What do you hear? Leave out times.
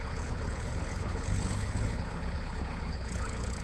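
Backhoe loaders' diesel engines running steadily while the machines work, with a few short knocks or clanks over the engine noise.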